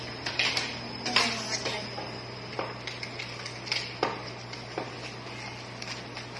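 A few sharp clicks and knocks from objects being handled and set down on a service counter, over a steady low hum.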